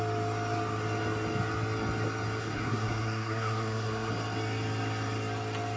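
Small outboard motor, its cowling marked 15, running steadily at cruising speed and driving an open boat across the sea.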